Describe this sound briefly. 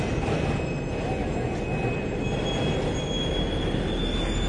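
Rail-laden BRNA flat wagons rolling slowly while long new steel rails are unloaded off them, a continuous metallic rumbling scrape with high squeals that come and go.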